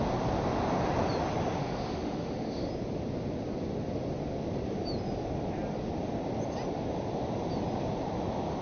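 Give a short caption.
Ocean surf washing onto a beach: a steady rush that swells and eases, with faint short high chirps scattered through it.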